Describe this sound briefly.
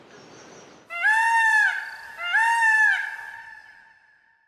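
A whooshing rush of air fades out.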